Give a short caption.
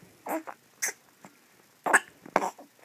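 Baby sucking on his fist: irregular wet sucking and lip-smacking noises in short bursts.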